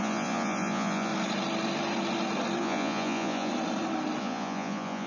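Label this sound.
tractor engine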